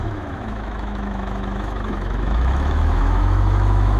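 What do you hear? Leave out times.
Diesel engine of a wheel loader working under load as it reverses and pushes its bucket through a heap of composting manure.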